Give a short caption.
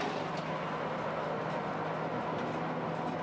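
Škoda 15TrM trolleybus driving at street speed, heard from the cab: a steady hum with a few held tones from its electric drive and auxiliaries, over tyre and road noise, with occasional sharp clicks.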